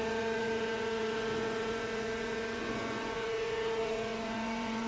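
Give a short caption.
Hydraulic cardboard baling machinery running: a steady mechanical whine of several held tones over a rushing background.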